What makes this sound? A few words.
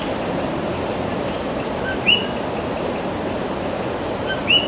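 frog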